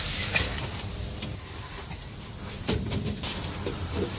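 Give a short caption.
Garden hoe chopping and scraping into dry soil and leaf litter.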